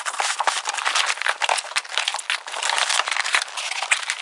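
Cardboard boxes being pulled out of a larger cardboard carton and set down: a quick run of cardboard scraping, rustling and small knocks, played back sped up.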